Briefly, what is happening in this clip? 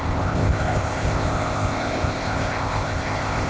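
A Kaystar Pioneer45 4WD all-terrain forklift's engine running steadily as the machine drives through mud.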